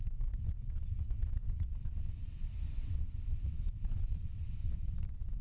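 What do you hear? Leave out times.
Storm-force wind of about 50 to 55 knots buffeting a stern-mounted GoPro's microphone, a loud constant low rumble, over the rush of breaking waves and spray along a sailboat's hull.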